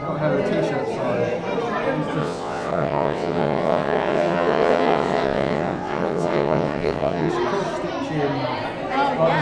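Overlapping conversation and chatter of many people in a busy dining room, with no single voice standing out.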